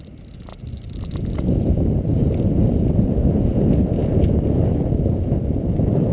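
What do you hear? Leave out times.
Wind buffeting a bicycle-mounted camera's microphone together with tyre rumble over paving stones while riding.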